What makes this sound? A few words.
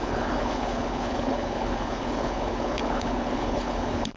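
handling clicks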